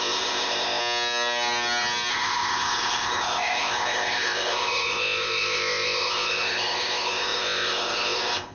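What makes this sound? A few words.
hair clippers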